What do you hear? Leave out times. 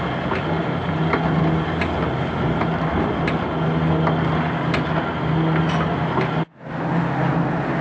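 Tea-rolling machine running steadily, its electric motor humming as the drum presses and turns fresh tea leaves, with scattered light ticks.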